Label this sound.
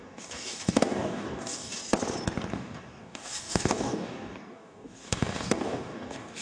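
firework cake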